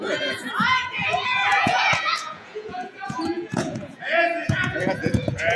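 Many voices of spectators and children in a gym, with a basketball bouncing on the hardwood court as it is dribbled: a sharp knock about two seconds in, another near four seconds, and several in a row near the end.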